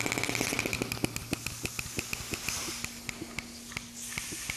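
Pneumatic air tool running off a small air compressor: rapid, even strokes that slow after about a second into separate clicks, spaced further and further apart as it winds down. A steady low hum comes in about halfway through.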